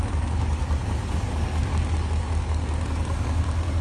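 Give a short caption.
Pulling truck's engine idling with a steady, deep low rumble as the truck rolls slowly on the track.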